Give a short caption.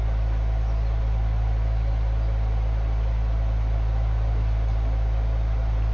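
A steady, unchanging drone of held low organ tones blended with a field recording, several pitches sustained together without change.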